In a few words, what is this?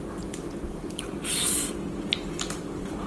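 chewing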